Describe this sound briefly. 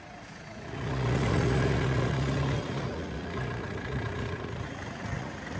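Diesel engines of farm tractors and a JCB backhoe loader running.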